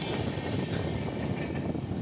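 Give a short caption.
Indian Railways WAP-7 electric locomotive approaching and running past with a building rumble of wheels on the rails.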